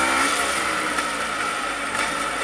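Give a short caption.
Vespa PX 150 scooter's two-stroke single-cylinder engine running under way.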